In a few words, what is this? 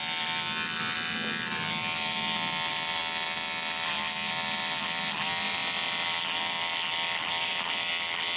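beard trimmer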